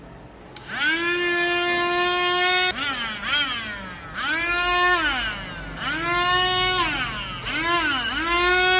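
Small DC motor of a homemade mini grinder whining, starting about half a second in. It spins up to a steady high pitch, then slows and spins up again about five times.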